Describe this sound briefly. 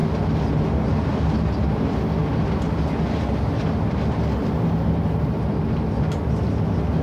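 Steady drone of a bus on the move, heard from inside the passenger cabin: engine hum and road noise, with no breaks.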